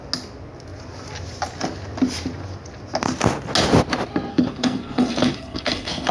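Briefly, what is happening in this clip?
Hard plastic clicking and knocking as the steering wheel and its wiring plug are handled and fitted onto the steering column of a battery-powered ride-on toy car.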